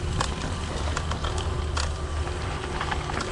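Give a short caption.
Mountain bike rolling down a dirt and gravel trail: a steady low rumble of tyres and wind on the helmet camera, with scattered sharp clicks and rattles from the bike over bumps.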